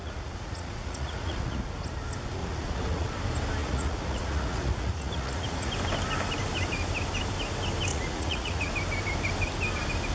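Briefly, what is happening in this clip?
Many short, very high-pitched chirps.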